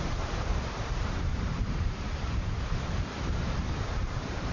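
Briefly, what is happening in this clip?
Sea surf: small waves breaking one after another and washing up a sandy, gritty beach in a continuous loud wash that swells and eases. Wind rumbles on the microphone underneath.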